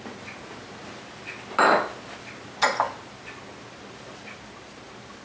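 Metal spoon clinking against a stainless steel mixing bowl: one sharp clink about one and a half seconds in, a quick double clink a second later, and faint light taps between.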